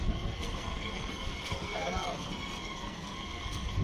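Strong sea breeze buffeting the phone's microphone in a continuous low rumble, with voices of people around. A short pitched call, rising then falling, comes about two seconds in.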